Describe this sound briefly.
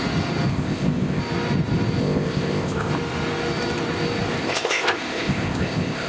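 Heavy diesel engine of a log loader running steadily under load as its grapple works logs onto a logging trailer.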